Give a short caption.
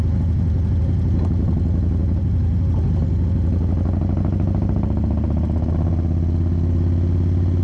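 2017 Harley-Davidson Low Rider S's Twin Cam 110 V-twin engine running at a steady cruise under way.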